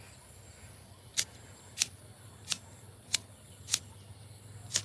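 Pocket lighter struck over and over with the thumb: six sharp clicks, roughly every two-thirds of a second, without the flame catching.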